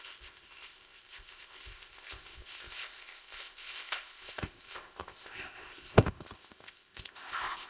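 Irregular clicks and knocks from objects being handled, with a few low thumps about one and a half seconds in and one louder knock about five and a half seconds in.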